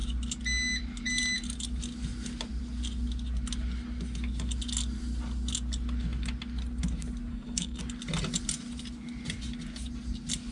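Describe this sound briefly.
Small metallic clicks and jingles as a 20 amp electrical receptacle and its wires are handled and its terminal screws snugged up, over a steady low hum.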